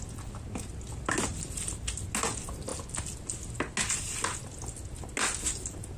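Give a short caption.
Metal spoon stirring cooked spaghetti in a plastic food container to mix in the seasoning.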